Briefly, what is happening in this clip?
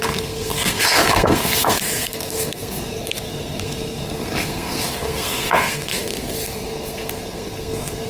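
Pages of a large glossy art book turned and smoothed by hand: a series of rustling, sliding sweeps of paper.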